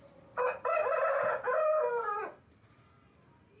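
A rooster crowing once, a call of about two seconds that starts about half a second in and drops in pitch at the end.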